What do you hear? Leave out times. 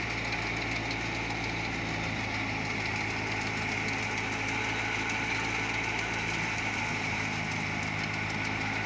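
Wheat thresher driven by a Ghazi 65 hp tractor running steadily while wheat sheaves are fed into it: the tractor's diesel engine drone mixed with the thresher's spinning drum, belts and fan.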